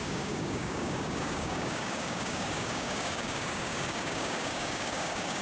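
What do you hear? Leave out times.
Sea surf breaking against rocks and washing up a sandy beach: a steady, loud rush of water.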